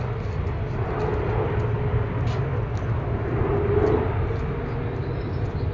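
Low-flying jet airliner passing overhead: a steady engine rumble with a droning tone. A few sharp knocks from tennis balls being hit, the clearest about two seconds in.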